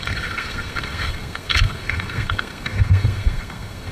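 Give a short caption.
Skis and gear scraping and knocking on rock and hard-packed snow, over a low wind rumble on the helmet camera's microphone.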